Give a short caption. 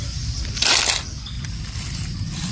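Plastic toy train track pieces clicking and clattering as they are picked up from among weeds and gathered in the hand, with leaves rustling.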